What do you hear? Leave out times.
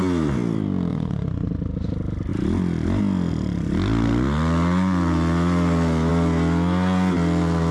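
Kawasaki KLX140-based 170 cc big-bore single-cylinder four-stroke dirt bike engine with a BBR D3 exhaust, on-board, pulling through deep powder snow.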